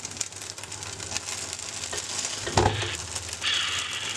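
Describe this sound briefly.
Chicken gravy sizzling steadily in a hot pot.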